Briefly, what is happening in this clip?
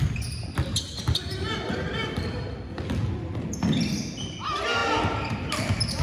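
A basketball bouncing on a hardwood gym floor as players dribble and run, mixed with indistinct shouting from the players, all echoing in a large gym.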